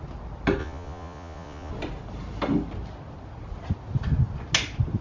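Foldaway bench seat being swung down from its stowed position: clicks and clunks of the metal folding frame and its latch, with three sharper knocks about two seconds apart and some low thumps near the end.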